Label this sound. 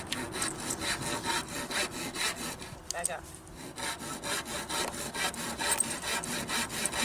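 handsaw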